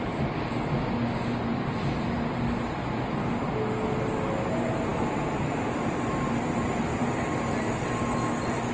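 N700-series Shinkansen train rolling slowly alongside the platform, a steady rumble of wheels and running gear with faint humming tones.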